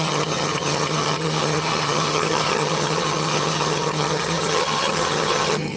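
Two 190cc pit bikes' single-cylinder engines held at high revs while the rear tyres spin in burnouts, making a loud, steady drone over tyre noise. Near the end it cuts abruptly to a lower, duller engine sound.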